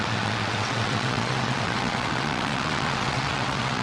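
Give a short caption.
A vehicle engine running as a steady low drone over a wash of road-like noise.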